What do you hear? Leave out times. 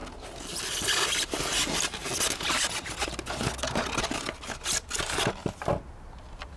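Unboxing handling noise: a plastic toy fire engine and its wire twist-ties being worked free of a polystyrene packing insert. Scrapes, rustles and a few sharp clicks.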